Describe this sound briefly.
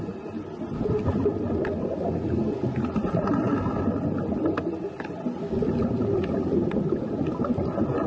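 Muffled underwater noise picked up by a camera held in the sea.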